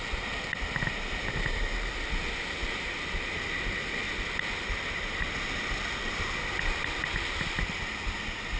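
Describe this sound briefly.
Steady rush of river rapids and a small waterfall pouring between boulders, with frequent short, sharp clicks and knocks close to the microphone.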